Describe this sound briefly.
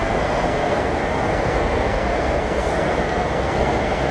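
Suzuki GSX1400 motorcycle under way on a wet road in a tunnel: a steady low engine drone under loud wind and tyre noise.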